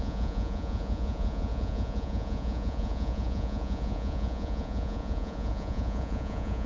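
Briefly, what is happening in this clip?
EMD G12 diesel-electric locomotive's EMD 567C engine running close by, loud and steady.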